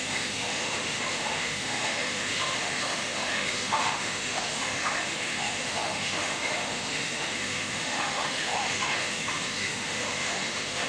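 Steady splashing and bubbling of aquarium water, with a rising air-bubble stream and a circulation pump churning the surface. A low steady hum runs underneath.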